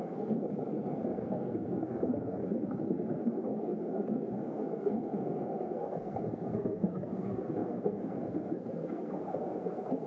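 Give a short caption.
Steady, muffled low rushing noise with no clear tone or rhythm.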